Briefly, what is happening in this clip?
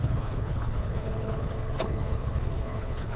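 SOR CN10.5 bus running along with a steady low engine rumble and a faint whine that drifts slightly in pitch. A few light clicks and rattles are scattered through it.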